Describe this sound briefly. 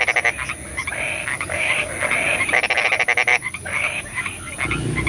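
Chorus of frogs croaking: many short calls repeating rapidly.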